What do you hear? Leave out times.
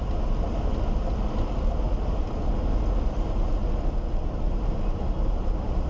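Steady road noise of a BMW X5 3.0d diesel cruising at highway speed: an even low rumble that holds without change.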